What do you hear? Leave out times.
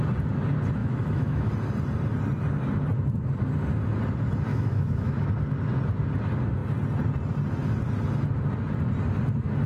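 Car driving at a steady speed, with a constant low road rumble.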